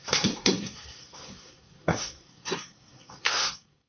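A few faint, short knocks and rustles spread over a few seconds, about five in all: a person getting up from a seat and moving about.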